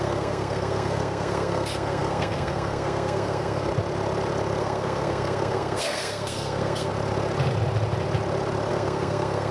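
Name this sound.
engine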